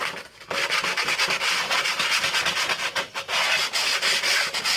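Sandpaper rubbed by hand over plywood in quick back-and-forth strokes, a dry, scratchy hiss, with a brief pause about half a second in.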